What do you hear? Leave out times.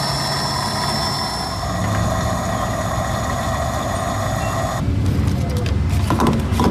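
Gas station fuel dispenser running as gasoline flows through the nozzle into the car's filler neck.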